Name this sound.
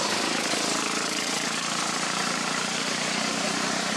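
vehicle engine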